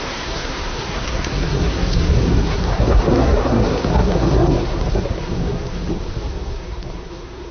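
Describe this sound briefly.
Thunderstorm.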